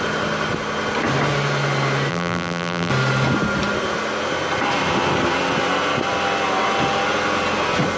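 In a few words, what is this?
power window motor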